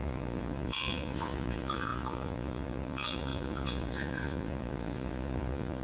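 Tequila poured faintly from a glass bottle into a small measuring glass, with a light glass clink about a second in and a few soft taps.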